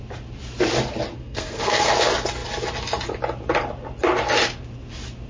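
Costume jewelry being handled on a table: rustling and clinking of beads and small metal and plastic pieces, then a few short clicks, the loudest a sharp clack about four seconds in.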